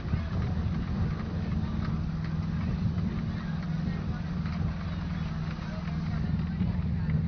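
Wind buffeting the camera's microphone as a steady low rumble, with a faint low hum under it and the chatter of people walking by.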